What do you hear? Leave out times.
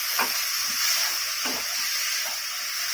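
Chopped pineapple sizzling as it is sautéed in hot oil in a kadai, stirred with a wooden spatula that knocks and scrapes against the pan now and then.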